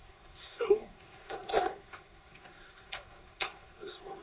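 Spanner clinking against nuts and bolts on a lathe's sheet-metal headstock: several sharp metallic clicks, the loudest a little under two seconds in.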